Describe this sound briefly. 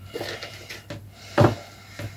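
Handling noises: light knocks and paper rustling as paper cut-outs and a clear plastic storage box are moved about on a cutting mat.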